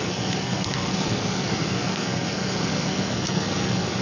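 Steady interior noise of a car cruising at about 200 km/h: a constant low engine drone under even wind and road noise, heard from inside the cabin. There is a small click about three and a half seconds in.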